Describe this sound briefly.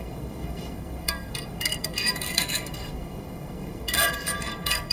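Light metallic clinking and jingling from metal gun-cleaning tools being handled, in two spells.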